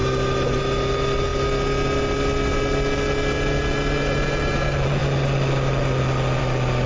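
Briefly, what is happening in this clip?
Kawasaki Z900RS's inline-four engine through its stock exhaust, heard from the rider's seat under way, with wind rush.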